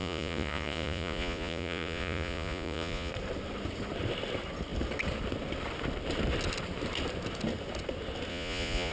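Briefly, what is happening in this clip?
Mountain bike ridden fast over a bumpy dirt forest trail: a steady rolling noise from the tyres, broken by frequent sharp knocks and clatters as the bike goes over roots and bumps.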